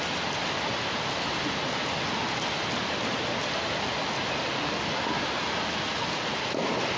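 A tennis racket strikes the ball sharply once near the end, with a lighter hit a little before it, over a steady hiss.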